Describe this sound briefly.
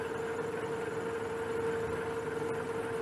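Metal lathe running under a slow cut, a parting tool feeding into the spinning steel stock to part off a washer; a steady whine holds over the even noise of the machine and the cut.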